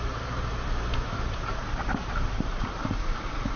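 Motorcycle engine running steadily while riding over a rough gravel road, with several sharp knocks about halfway through as the bike jolts over stones.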